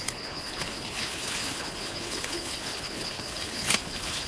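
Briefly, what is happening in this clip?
An insect's steady high-pitched trill, with scattered rustling and sharp snaps of leafy plants being picked by hand.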